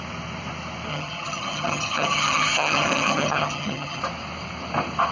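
Heavy metal clanks and scraping as a tracked machine shifts on a truck trailer, three loud hits with grinding between them about one and a half seconds in and two smaller knocks near the end, over the steady running of a heavy diesel engine.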